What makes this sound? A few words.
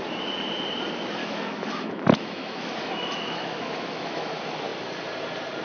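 ambience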